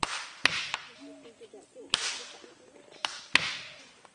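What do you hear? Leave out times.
Hammers striking rock, irregular sharp cracks of stone being broken by hand.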